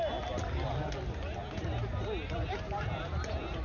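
Crowd chatter: many people talking at once around an outdoor game, no single voice standing out, over a steady low rumble.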